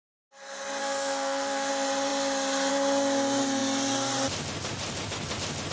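Ski-Doo snowmobile engine under hard throttle, starting about half a second in and holding a steady pitch. About two-thirds of the way through it turns into a fast, rattling pulse.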